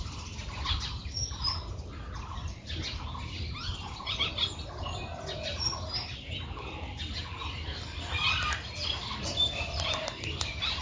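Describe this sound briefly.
Small birds chirping, many short overlapping chirps and calls.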